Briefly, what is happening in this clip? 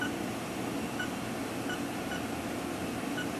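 Haas VF3 vertical machining center spindle running steadily at about 2000 RPM: an even mechanical whir and hum that holds the same level throughout.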